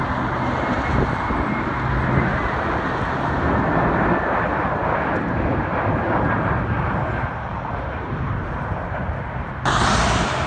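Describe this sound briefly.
Jet airliners on low final approach passing overhead: a steady broad jet-engine noise with faint whining tones that slide down in pitch as the aircraft pass.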